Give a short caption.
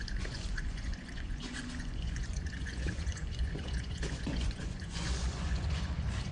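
Used engine oil from the Bajaj Dominar 400's engine trickling and dripping in a thin stream from the opened oil-filter housing into a plastic container, with small scattered clicks over a steady low rumble.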